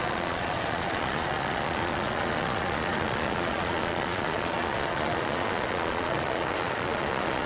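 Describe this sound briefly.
MAN TGX 680's 16.2-litre V8 diesel idling steadily.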